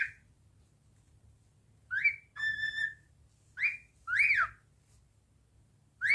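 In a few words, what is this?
cockatiel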